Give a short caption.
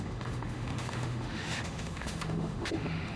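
Sheet of paper planner stickers being handled and set aside: light paper rustling with a few soft clicks and taps, over a steady low hum.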